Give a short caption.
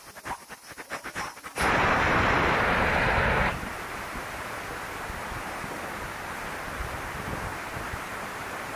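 Aluminium pressure cooker on a gas burner building pressure: a hiss of escaping steam grows slowly louder, with crackling spits.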